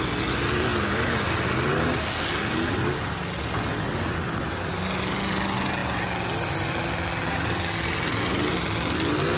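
Several demolition derby cars' engines revving hard at once, their pitch repeatedly sweeping up and down, with one engine held at a steady high rev for a few seconds in the middle, over a constant broad din.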